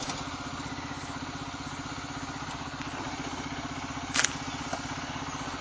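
Honda CBR125's single-cylinder four-stroke engine idling with a steady, even pulse. A single sharp click about four seconds in.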